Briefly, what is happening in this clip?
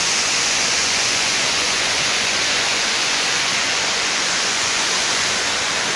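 A waterfall's steady rushing sound.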